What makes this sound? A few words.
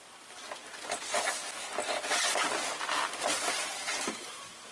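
sailcloth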